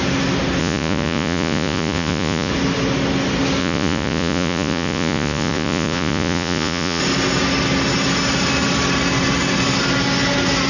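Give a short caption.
TIG welding a stainless steel pipe joint.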